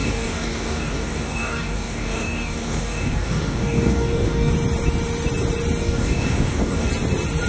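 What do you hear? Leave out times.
Diesel engines of a large hydraulic excavator and dump trucks running steadily, with a truck's reversing alarm beeping at a high pitch.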